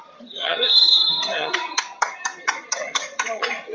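Rapid hand clapping, about six or seven claps a second, starting about one and a half seconds in, over voices calling out.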